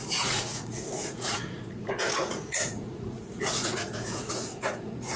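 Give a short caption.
Cardboard box being opened by hand: the top flaps and tabs pulled loose and the card insert handled, in scattered scrapes, rustles and small clicks.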